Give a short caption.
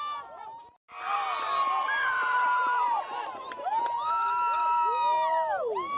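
Spectators at an amateur football match cheering and yelling, with long drawn-out high-pitched shouts.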